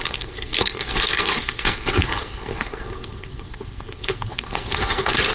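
Crinkling and rustling of a hardcover picture book's clear plastic library jacket as the book is handled and its pages turned: a run of small crackles and taps, busiest at the start and again near the end, quieter in between.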